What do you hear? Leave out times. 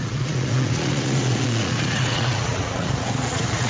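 An enduro motorcycle's engine approaches, grows loud as the bike passes close by, its note rising and falling with the throttle.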